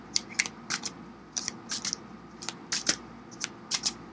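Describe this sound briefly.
A deck of tarot cards being shuffled by hand.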